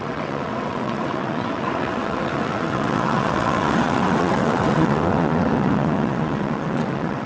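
Town-centre street noise: a steady traffic rumble that swells to a peak about halfway through and then fades, like a vehicle passing out of sight.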